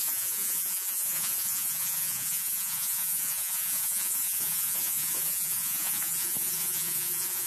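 Thinly sliced onions sizzling steadily in hot mustard oil in a nonstick kadai as they are fried toward golden, with a spatula stirring them around midway.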